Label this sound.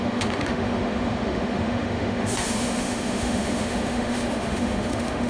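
frying egg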